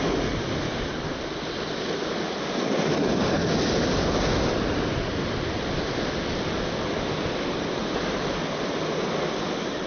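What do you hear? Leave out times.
Sea waves washing against a rocky shore in a steady surf, swelling louder several times as waves break, with wind buffeting the microphone.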